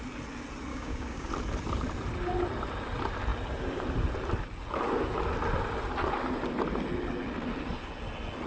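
Wind buffeting the microphone over the rumble of mountain-bike tyres rolling on a dirt trail while riding. The noise dips briefly about four and a half seconds in and again near the end.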